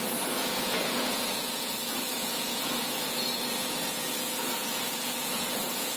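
ATS ELGI automatic car washing system running, its rotating brushes scrubbing over a car's body with a steady rushing, rubbing noise and a faint motor hum underneath.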